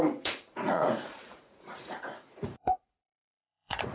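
A sharp slap, a hand striking a face, about half a second in, among short vocal sounds; a single sharp click follows near the three-second mark.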